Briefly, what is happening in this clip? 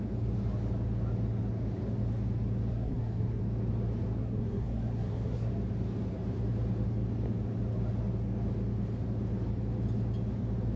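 A boat's engine running steadily under way, heard from on board: an even, unchanging low hum made of several steady tones.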